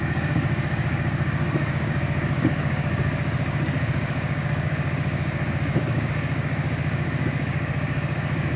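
An engine idling steadily with an even low chugging pulse, and a few light knocks over it.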